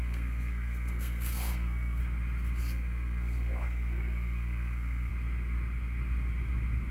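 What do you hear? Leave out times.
Steady low hum with a few faint, short clicks and rustles as a yarn needle is worked through crocheted stitches by hand.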